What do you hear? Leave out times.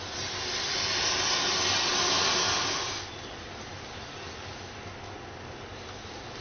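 Bundles of wooden matchsticks burning with tall flames.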